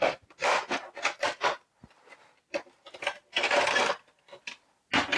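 Rigid clear plastic blister packaging crackling and plastic parts clicking and knocking as a plastic rod holder is taken out of its pack and set on a plastic tackle box lid. The crackles and knocks are irregular, with a quieter stretch about halfway through.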